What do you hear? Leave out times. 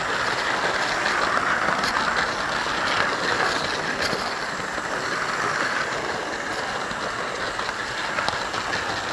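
Model trains running on track, heard from a camera wagon hauled by a model Class 31 diesel: a steady whirring running noise from the motor and wheels, with faint clicking from the wheels over the rail.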